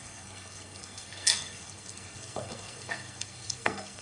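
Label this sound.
stirring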